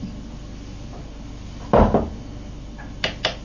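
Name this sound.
pouring water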